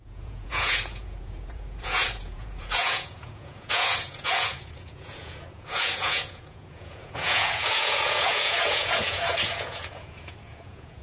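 Dried red beans rattling in a metal pan, shaken in several short bursts, then a longer rush of beans pouring from the pan into a pot near the end.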